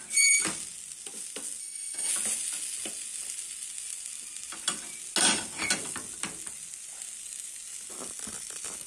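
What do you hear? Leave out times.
Diced sweet potato and apple sizzling in a frying pan, stirred with a metal spoon that scrapes and knocks against the pan.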